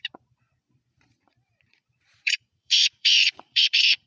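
Male black francolin (kala teetar) calling: a couple of short harsh notes near the start, then a loud run of about five harsh, grating notes in the second half.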